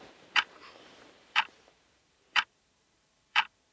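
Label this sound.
clock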